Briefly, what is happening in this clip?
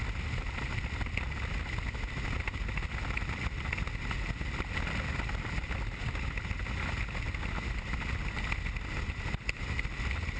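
Helicopter in steady cruising flight, heard from inside the cabin: a constant loud drone of rotor and engine with a steady high whine over it.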